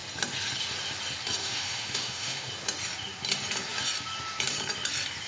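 Metal spatula scraping and stirring sugar syrup in an aluminium kadai on the flame, in repeated irregular strokes, over a steady sizzle of the bubbling sugar as it starts to caramelise for red sweet curd.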